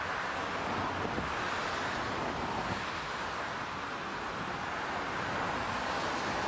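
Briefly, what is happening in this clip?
Steady road traffic noise from passing cars, swelling and fading in waves as vehicles go by.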